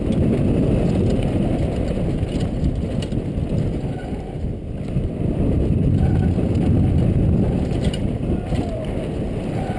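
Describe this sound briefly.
Downhill mountain bike rattling over a rocky dirt trail, picked up by a helmet-mounted GoPro: tyres crunching on stones and loose gravel, the bike clattering, under a low rushing noise that swells and fades several times.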